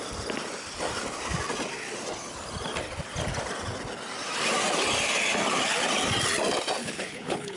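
Radio-controlled monster trucks racing on a dirt track: motors running and tyres working over loose dirt, with a few knocks. The sound grows louder for a couple of seconds about halfway through.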